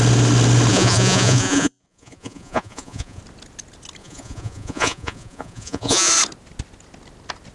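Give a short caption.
Drill press running steadily with a strong low hum while drilling holes in a plastic wingtip adaptor.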